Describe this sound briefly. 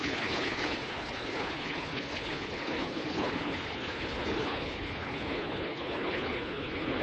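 Jet trainers flying over in formation.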